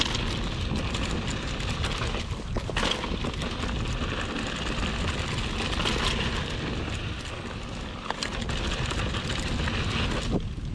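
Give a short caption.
Wind rushing over an action camera's microphone and a mountain bike's tyres rumbling on a dry dirt trail during a fast descent. Now and then the bike knocks and rattles over bumps and roots.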